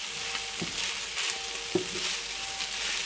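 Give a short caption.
Fried rice with minced meat and basil sizzling in a frying pan while a wooden spatula stirs it, a steady hiss with occasional knocks of the spatula against the pan.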